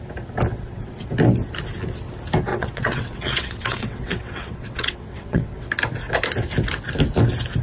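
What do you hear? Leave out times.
Paper being folded and creased by hand: faint, scattered crinkles and small taps, coming irregularly.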